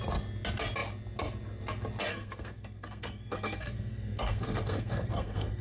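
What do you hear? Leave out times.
Hand-cranked stainless-steel food mill grinding cherry tomatoes through its perforated disc, its blade pressed and worked back and forth. It makes a continual irregular run of metallic scraping, clicking and clinking against the metal mill and bowl.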